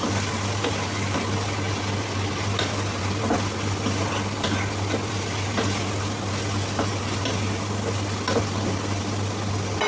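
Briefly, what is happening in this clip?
Chicken and carrots frying in a pot, stirred with a spoon, with a quiet sizzle and the scrape of the stirring.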